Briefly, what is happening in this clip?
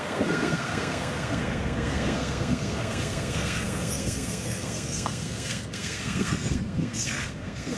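Ford F150 pickup's 5.8 L V8 running, a steady low rumble with scattered rattles and knocks.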